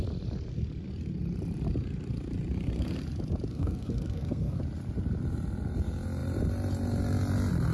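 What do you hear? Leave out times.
Kawasaki KLX110 pit bikes' small single-cylinder four-stroke engines running as they ride around a dirt track.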